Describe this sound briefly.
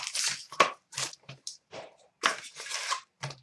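A sealed hockey trading-card box being torn open by hand and its packs pulled out: irregular rips, crinkles and rustles of cardboard and wrapping.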